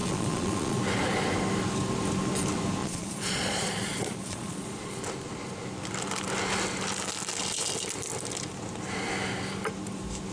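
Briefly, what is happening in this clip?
Small black roasting pebbles in a pot clinking and clattering as a large sweet potato is turned in them and lifted out, in a series of short bursts, over a low steady hum.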